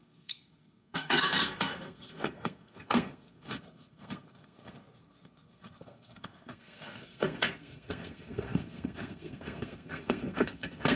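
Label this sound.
screw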